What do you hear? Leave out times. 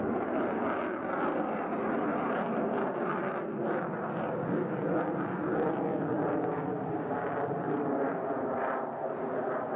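F/A-18F Super Hornet's twin General Electric F414 turbofan engines as the jet passes low and climbs overhead.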